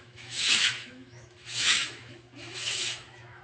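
Long-handled broom sweeping a wet floor: four rhythmic swishes of the bristles, about a second apart.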